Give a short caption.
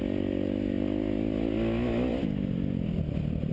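Motocross bike's engine heard close up from a camera on the bike, revving hard and dropping back again and again as the rider accelerates, shifts and backs off around a dirt track.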